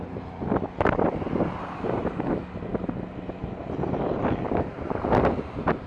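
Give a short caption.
Wind buffeting the microphone of a bicycle coasting fast downhill, with irregular gusts and knocks throughout.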